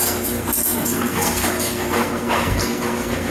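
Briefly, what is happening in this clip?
Two dogs play-fighting, mock mouth-fighting: irregular dog sounds and scuffling.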